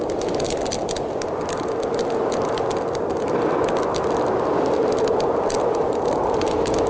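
Fireplace fire crackling, with scattered sharp pops, over a steady rushing of blizzard wind.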